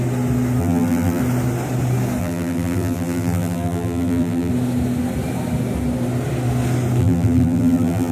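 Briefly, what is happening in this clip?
Personal watercraft engine running steadily at high revs to drive a flyboard, with the rush of water jets spraying from the board's nozzles.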